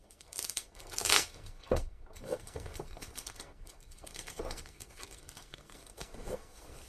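Plastic protective sleeve crinkling and crackling as it is handled and pulled off a speaker bar, with tape being torn from it; the loudest crackle comes about a second in.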